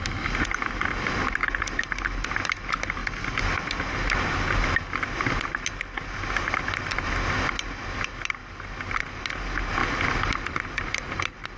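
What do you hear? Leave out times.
Steady road noise of a bike riding along a wet road, a rushing hiss with a low rumble, broken by frequent sharp clicks and knocks.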